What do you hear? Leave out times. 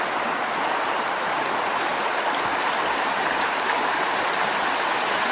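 River water rushing steadily past a log footbridge.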